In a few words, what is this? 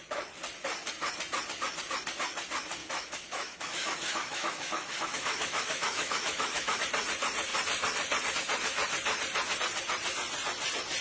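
grain machine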